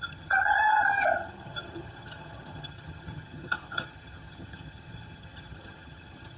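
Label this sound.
rooster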